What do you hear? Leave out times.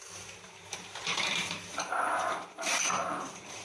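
Shredded vegetables tipped from small glass bowls into a plastic mixing bowl, with glass knocking and clattering against the bowl and countertop in a few short bursts.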